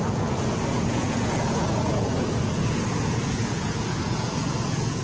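Steady background noise of road traffic, continuous and even, with no distinct events standing out.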